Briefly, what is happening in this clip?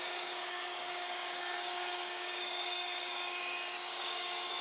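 Dirt Devil 4-amp hand vacuum running steadily, a motor whine over rushing air, as its narrow crevice nozzle sucks dust from under the keys of an organ manual.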